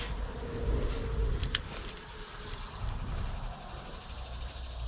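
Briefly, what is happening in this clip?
Insects chirring steadily.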